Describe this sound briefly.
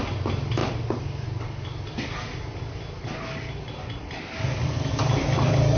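Cleaver chopping roast chicken on a wooden chopping board, irregular sharp knocks.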